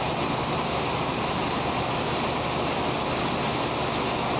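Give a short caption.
Maize dryer's big fans running, a steady loud rushing.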